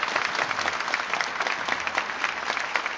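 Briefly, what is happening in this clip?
Audience applauding.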